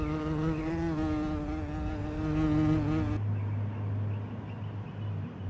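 A flying insect buzzing: a steady humming tone that wavers slightly in pitch. About three and a half seconds in it gives way to a lower, fainter hum.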